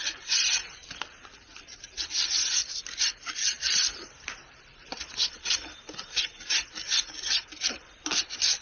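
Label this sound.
woodworking tool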